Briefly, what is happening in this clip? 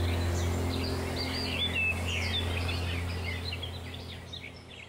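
Birds chirping, with a steady low hum beneath.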